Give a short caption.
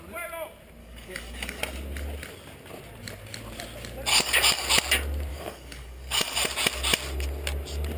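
A rooster crowing faintly.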